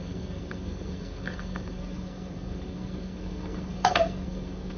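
Hot tea being poured from a steel pan through a metal tea strainer into ceramic cups, over a steady low hum. About four seconds in there is a single loud metallic clank with a brief ring.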